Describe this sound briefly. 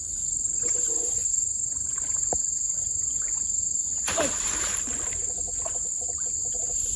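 Steady high-pitched insect drone over forest ambience with soft water sloshing as someone wades in a river.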